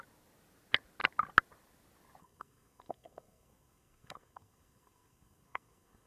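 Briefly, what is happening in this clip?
Water sloshing and slapping against the camera at the sea surface.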